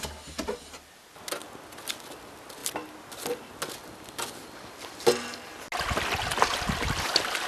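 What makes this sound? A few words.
stream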